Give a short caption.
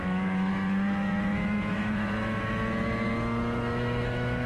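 Rotary engine of a rotary-swapped Toyota pickup accelerating hard on the freeway.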